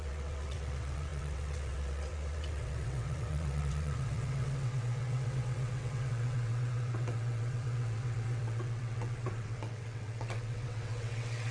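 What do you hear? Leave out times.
Ford Shelby GT350R's 5.2-litre flat-plane-crank V8 idling steadily.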